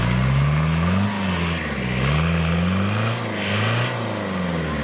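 Mini tractor engine revving up and down about three times, the pitch rising and falling in turn.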